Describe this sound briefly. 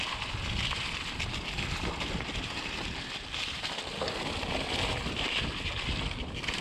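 Mountain bike descending a dry, leaf-covered forest trail: the tyres crackle steadily through fallen leaves, with wind on the camera microphone and a couple of sharp knocks as the bike hits roots or bumps.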